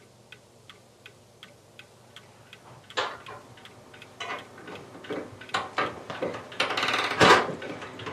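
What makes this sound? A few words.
mantel clock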